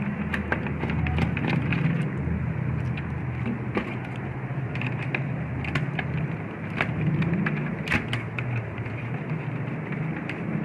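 Small scattered clicks and scrapes of a screwdriver working on screws and plastic parts inside an opened projector, over a steady low hum. One sharper click comes a little past the middle.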